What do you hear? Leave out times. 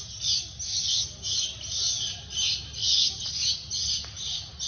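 Baby macaque screaming.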